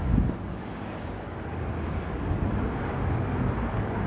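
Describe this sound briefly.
Wind buffeting the phone's microphone in a heavy low rumble, over street traffic noise.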